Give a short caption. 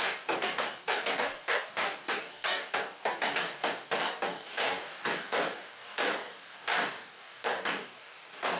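Repeated hammer blows on a timber beam, driving it down into its joint.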